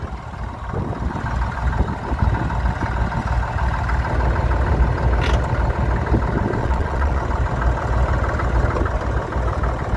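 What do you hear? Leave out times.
Massey Ferguson 35 diesel tractor engine idling steadily.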